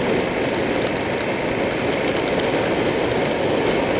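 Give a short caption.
Steady wind rush and road noise at a camera mounted on a motorcycle riding at speed, with the engine running underneath.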